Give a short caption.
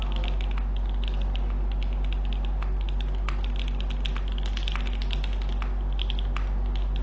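Continuous typing on a Cable Car Designs Prophet 60% custom mechanical keyboard with a half polycarbonate plate, lubed and filmed C3 Banana Split linear switches and GMK Bento R2 ABS keycaps: a steady stream of key clacks over a low hum.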